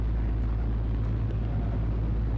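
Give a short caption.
A loud, steady low rumble with a droning hum underneath, unchanging and covering everything else.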